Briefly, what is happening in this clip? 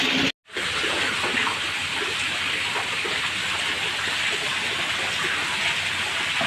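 Water pouring and splashing steadily into a koi pond, an even hiss.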